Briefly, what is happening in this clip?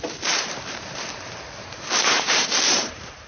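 Rustling and scraping of hands moving small plastic toy figures.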